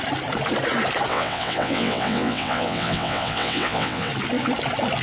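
Steel trowel scraping and working wet, gravelly mortar into the joint between bricks: a wet, gritty scraping with many small clicks, stopping suddenly near the end.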